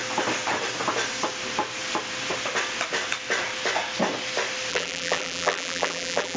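Steady machine hum with regular sharp taps, about three a second, from boot-shop machinery at work.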